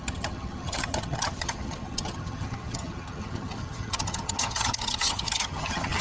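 Cardboard camera box and the clear plastic packaging inside it being handled: a run of crinkles and small clicks, thickest about a second in and again from about four and a half seconds on.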